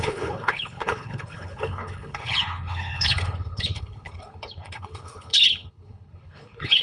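Pet budgerigars giving several short, sharp chirps and fluttering in a wire cage. Light clicks and rattles come from the cage wire as a wooden nest box is unhooked and handled.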